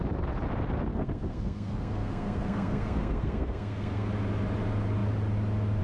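Outboard motors of a center-console boat running steadily under way, a constant low hum, with wind buffeting the microphone and water rushing past the hull.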